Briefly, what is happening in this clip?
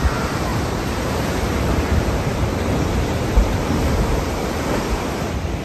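Ocean surf breaking and washing on a rocky shore, a steady rushing noise.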